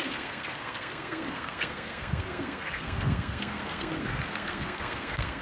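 Domestic pigeons cooing: a series of low, falling coos about once a second.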